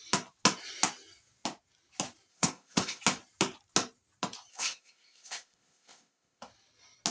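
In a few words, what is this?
reflex ball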